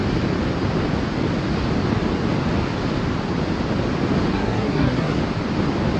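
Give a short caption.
Steady rush of tyre and wind noise from a vehicle driving at speed on concrete pavement, with wind buffeting the microphone.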